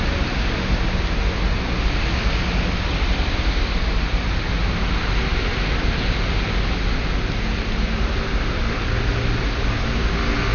Yilan City, Taiwan - Place the morning
Place the morning, Rainy Day, Traffic Sound, Birdcall, Binaural recordings, Zoom H4n+ Soundman OKM II